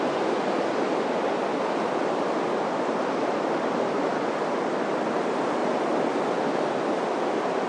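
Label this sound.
ocean surf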